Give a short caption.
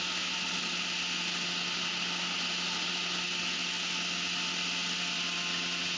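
Ultralight trike's engine and pusher propeller running steadily in flight: a constant drone under a loud, even rushing hiss.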